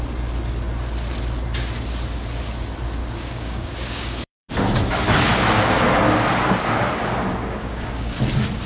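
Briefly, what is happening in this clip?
Steady rushing noise over a low hum, the background noise of a working shop.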